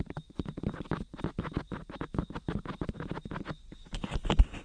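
Fingers rubbing and touching the ears of a dummy-head binaural microphone: a close, dense crackle of scratches and rubs, with a louder thump about four and a half seconds in.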